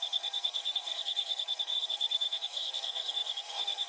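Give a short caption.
Slitting saw on a milling machine cutting through 10 mm metal plate under flood coolant.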